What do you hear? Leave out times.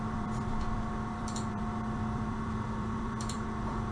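A few faint, scattered computer mouse clicks over a steady low electrical hum, in a quiet small room.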